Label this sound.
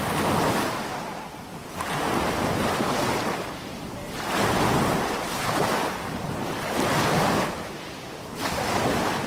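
waves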